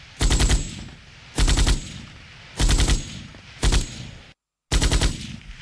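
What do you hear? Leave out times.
Automatic gunfire.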